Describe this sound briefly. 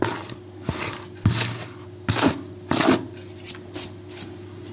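Fingers raking through a heap of dry flour in a bowl, making soft rustling scrapes broken by several sharp knocks against the bowl.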